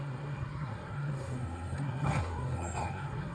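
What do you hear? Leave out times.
Backhoe diesel engine running steadily, heard from inside the cab.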